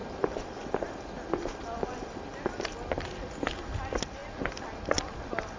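Footsteps of two people walking down concrete outdoor steps, sharp short steps about every half second.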